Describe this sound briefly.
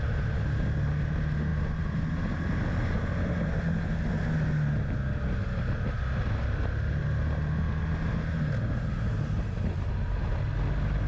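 Motorcycle engine running at speed, its note rising and falling with the throttle, heard from a bike-mounted camera with steady wind noise on the microphone.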